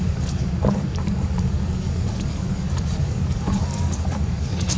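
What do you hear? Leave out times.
Steady low rumble of wind on the microphone, with a few short crackles of dry leaves as monkeys move on the leaf litter.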